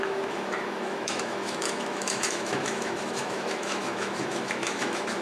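Light clicks and scratchy scrapes of a screwdriver tip and gloved fingers on the grimy metal baseplate of a diecast model car, several a second, dying away near the end.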